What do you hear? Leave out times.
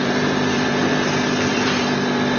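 A 1000 mm automatic knife grinding machine running steadily: an even motor hum with a few held tones over a continuous rushing noise.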